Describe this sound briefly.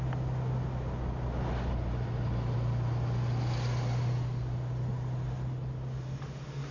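Jaguar E-Type engine running steadily at low revs.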